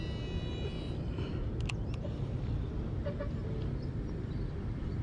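Baitcasting reel's spool spinning as line pays out on a cast: a high whine that fades out about a second in, followed by a sharp click about two seconds in. A low rumble of wind on the microphone runs underneath.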